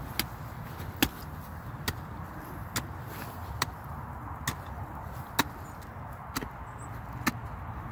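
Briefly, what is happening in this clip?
Spade blade chopping down into turf and soil to dig out a rabbit burrow.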